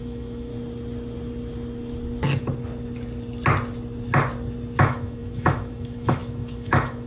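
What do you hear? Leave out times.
Chef's knife slicing crab sticks on a wooden cutting board.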